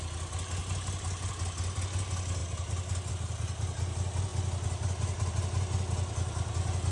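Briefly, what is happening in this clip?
Moto Guzzi V85 TT's air-cooled 853cc transverse 90° V-twin idling steadily, with a fast, even exhaust pulse.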